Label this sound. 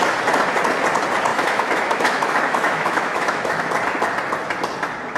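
audience applause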